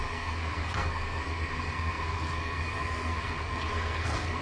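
Steady hum with a faint constant whine from the ugly drum smoker's electric blower fan, blowing air into the charcoal. A single sharp click about a second in.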